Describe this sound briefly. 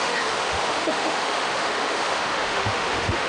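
Steady rushing of a mountain river, an even unbroken hiss of flowing water.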